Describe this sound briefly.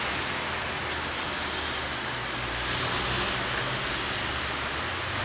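Steady street traffic noise: an even hiss with a low rumble of passing vehicles.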